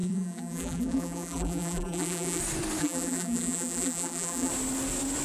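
Twin-turbo car engine accelerating away from a standstill, heard from inside the cabin: the revs climb, dip at a gear change about a second in, climb again and fall at another shift about three seconds in, then hold steady as the car cruises. A thin steady high whistle runs above the engine sound.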